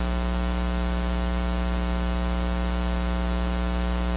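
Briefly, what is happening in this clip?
Steady electrical mains hum with a buzzy stack of even overtones, unchanging throughout, plus a faint thin high whine that comes in for two stretches. No speech is heard: the lecture's sound was not captured, leaving only hum from the recording chain.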